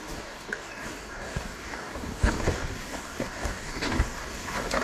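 Mountain bike descending a wet, rocky trail: tyres rolling over dirt and rock with wind noise on the microphone. From about halfway there is a run of sharp knocks and clatter as the wheels and suspension hit rocks.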